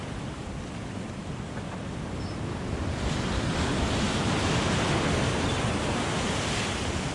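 Ocean surf breaking and washing around concrete jetty pilings, a steady rush of whitewater that swells louder as a bigger wave crashes in about halfway through.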